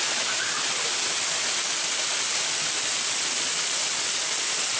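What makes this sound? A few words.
stream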